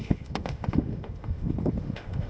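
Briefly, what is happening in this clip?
Gusty wind buffeting the microphone over water noise around a small open boat.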